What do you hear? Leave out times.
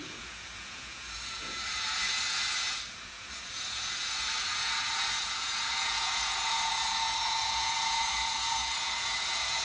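Senators thumping their desks in approval, a dense continuous rattle of many rapid knocks, heard through a television's speaker.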